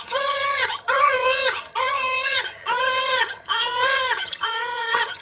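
Newborn baby crying: a steady run of short wails, about one a second, each arching up and then down in pitch.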